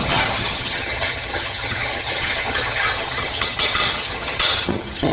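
Sizzling hiss of freshly fried fish being tipped out of a wire mesh fry basket onto a plate, with a few sharp clinks and knocks of the metal basket and fish against the plate from about two and a half seconds in.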